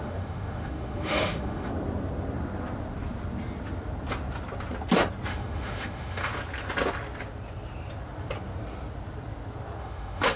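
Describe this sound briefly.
Scattered sharp clicks and knocks of small hand tools and metal parts being handled while working on the screws of a nitro RC engine.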